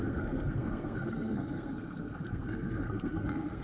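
Underwater sound heard through a camera housing: a steady low rumble of water and scuba regulator exhaust bubbles, with a few sharp clicks near the end.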